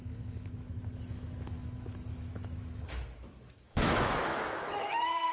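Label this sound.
bang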